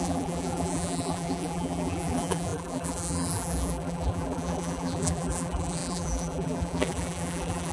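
Outdoor ambience: a steady low rumble with a few short, high chirps of small wild animals every second or two, and a couple of faint clicks.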